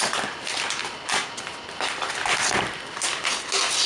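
Sticker sheets and plastic sleeves in a ring binder being handled and leafed through: irregular light rustles and small clicks.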